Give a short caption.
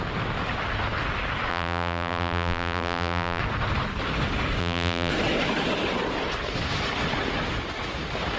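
German Luge 115 sled's runners hissing and scraping steadily over the packed snow of a toboggan run at speed, with wind buffeting the action camera's microphone.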